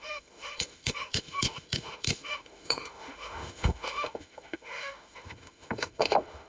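A hammer striking, six quick blows about a third of a second apart, then two more near the end. Chickens cluck throughout.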